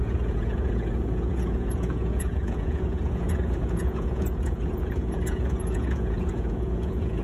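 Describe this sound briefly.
Excavator's diesel engine running steadily at constant speed, an even hum with no change in pitch or level.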